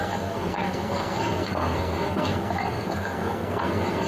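Wooden rolling pin rolling out chapati dough on a round board: faint rolling with a few light clicks of the pin against the board, the sharpest right at the start.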